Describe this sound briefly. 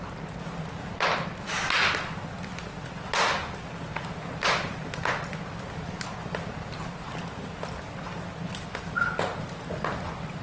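Wood fire crackling in an open fireplace: irregular sharp pops and snaps from the burning logs over a faint steady hiss.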